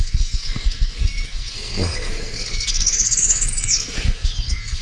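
A small bird sings a quick trill of short notes climbing in pitch, about two and a half seconds in, over a constant low rumbling noise on the microphone.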